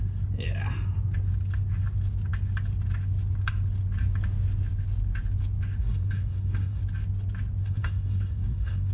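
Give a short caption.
Socket ratchet clicking as a bell-housing bolt is run in, in runs of quick clicks, over a steady low hum.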